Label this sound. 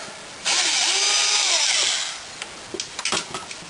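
power drill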